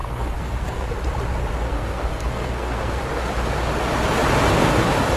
頭城鎮龜山里, Yilan County - Rocks and waves
Sitting on the rocks, Rocks and waves, Sound of the waves, Very hot weather, There are boats on the distant sea
Zoom H6+ Rode NT4
29 July 2014, ~16:00